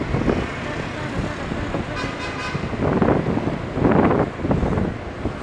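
Wind rushing over the microphone and road traffic noise from riding on a moving two-wheeler, with a vehicle horn giving a short, pulsing honk about two seconds in.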